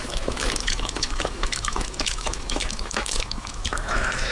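Cooked shellfish shells cracking and crunching as they are pulled apart by hand and bitten, with close-up chewing between the cracks. The cracks come in quick irregular clusters.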